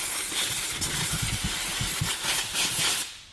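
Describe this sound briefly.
Compressed-air blow gun hissing steadily, blowing carburetor cleaner off a freshly cleaned brake master cylinder part.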